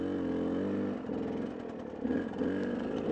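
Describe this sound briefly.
KTM dirt bike engine running under way, its revs rising and falling as it is ridden over rough dirt trail.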